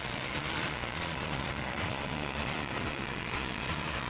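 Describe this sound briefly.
Airbus A320neo's CFM LEAP-1A turbofans running steadily at low taxi thrust, a continuous jet rumble with a thin, high whine.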